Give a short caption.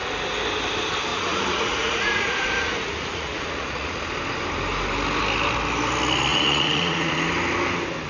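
Sinar Jaya intercity coach running close by with a deep diesel rumble.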